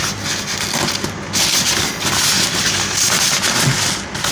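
Plastic wrapping rustling and crinkling in irregular bursts as it is pulled open by hand.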